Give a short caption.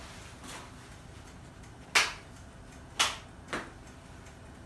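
Ceramic plates and a serving platter being set down on a table.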